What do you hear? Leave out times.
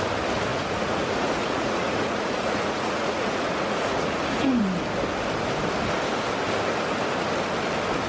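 Heavy rain pouring onto a street: a steady dense hiss of drops splashing on wet asphalt and puddled runoff.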